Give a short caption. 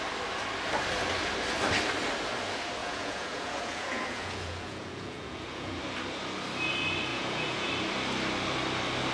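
Steady low rumble with a hiss, like machinery or traffic.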